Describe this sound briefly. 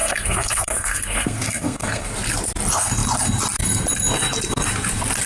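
Close-miked chewing and biting of grilled chicken and a raw green chilli: many short mouth clicks and smacks in an uneven run.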